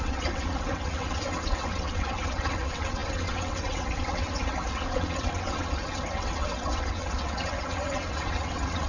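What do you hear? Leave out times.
Steady rain falling on a garden.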